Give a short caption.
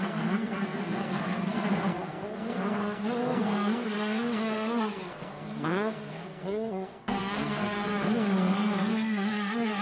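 125cc two-stroke motocross engines running wide open, revving high and dropping back repeatedly as the riders shift and roll off for corners. The engine note cuts abruptly from one bike to another a few times.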